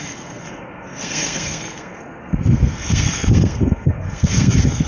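Bare copper wire coil rattling on a wooden table, a quick run of irregular clattering starting about halfway through, as a battery with magnets on both ends runs through it as a simple electromagnetic train.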